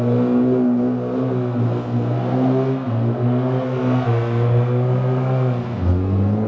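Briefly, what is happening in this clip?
Classic Lada Zhiguli drift car's engine revving hard while the car slides on wet asphalt.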